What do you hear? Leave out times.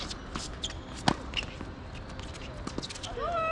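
Tennis rally on a hard court: sharp racket strikes and ball bounces.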